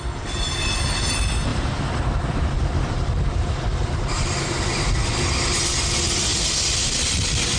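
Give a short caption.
Freight train rolling past with a steady low rumble of wheels on rail.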